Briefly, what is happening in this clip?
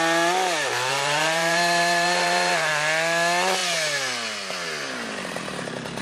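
Jonsered 820 two-stroke chainsaw cutting through a log at full throttle, its pitch sagging a couple of times as the chain bites into the wood.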